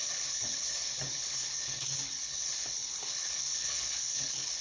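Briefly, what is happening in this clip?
Motorised Lego Technic mechanical loom running: the motor and plastic gears give a steady high-pitched whir.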